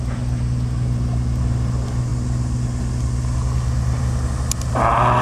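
Motorcycle engine running at a steady, even speed, with a loud rush of hiss coming in about five seconds in.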